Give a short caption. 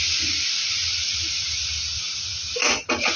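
Steam hissing out of an aluminium pressure cooker as its whistle weight is lifted with a wooden spoon to let the pressure out after cooking.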